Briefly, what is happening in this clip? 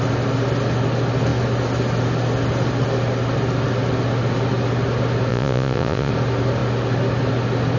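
Steady low mechanical hum of a ventilation fan running at an even pitch, with no change in level.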